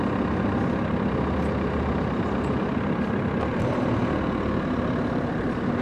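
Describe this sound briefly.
Steady rumble of street traffic.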